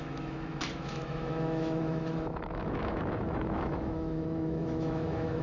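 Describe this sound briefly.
High-pressure drain-jetting pump running steadily with a constant droning hum while the jetting hose is pulled back out of the pipe.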